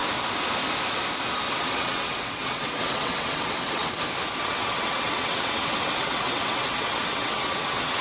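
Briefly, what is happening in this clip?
Small turbojet engine running with a steady roar and a high turbine whine. The whine creeps up slowly.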